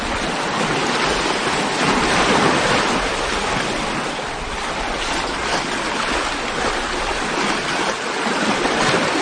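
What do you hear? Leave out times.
Small waves washing onto a pebble beach.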